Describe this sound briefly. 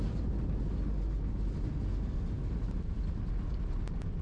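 Airbus A319 cabin noise on the runway after landing.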